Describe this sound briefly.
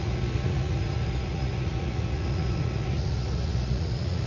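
Helicopter engine and rotor running steadily in flight, heard from inside the cabin: a constant low drone with a few steady higher-pitched whines above it.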